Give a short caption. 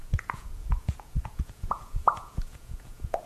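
Makeup sponge patted rapidly against the microphone.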